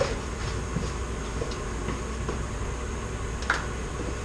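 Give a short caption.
Low steady hum of a quiet garage, with a few faint clicks and rustles of hand work at a distance.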